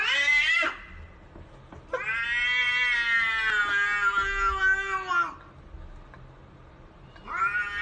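Domestic cat yowling in a standoff with another cat: a rising call ending about half a second in, a long drawn-out call of about three seconds, and another rising call near the end.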